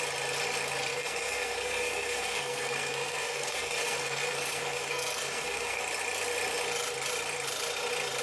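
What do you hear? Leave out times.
Scroll saw running steadily, its blade resawing a thick poplar spoon blank lengthwise on edge, through the thinner handle part.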